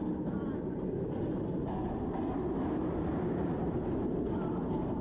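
Montu's B&M inverted coaster train running at speed. A steady roar of wind on the rider-mounted microphone blends with the wheels rumbling along the steel track.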